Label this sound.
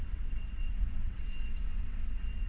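truck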